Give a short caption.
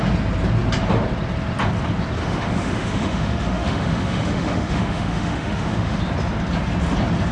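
2M62U two-section diesel locomotive's two-stroke diesel engines running as it moves with a rake of open wagons while shunting. Wheels clack over rail joints as it goes, and a faint steady whine runs under the engine noise.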